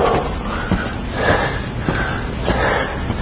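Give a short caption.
A person breathing hard and fast close to the microphone while climbing wooden stairs, with a few sharp knocks of footfalls on the wooden treads.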